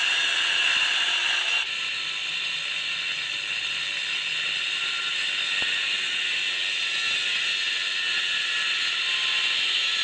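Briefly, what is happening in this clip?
Makita XAG12 36-volt 7-inch cordless angle grinder with a segmented diamond blade cutting into concrete block: a loud, steady grinding whine.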